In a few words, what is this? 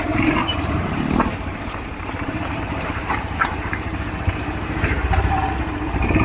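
motorcycle engine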